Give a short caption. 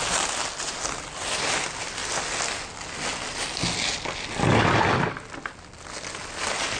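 Plastic packaging bag crinkling and rustling as it is pulled off a boxed machine, along with handling of foam packing, in irregular bursts.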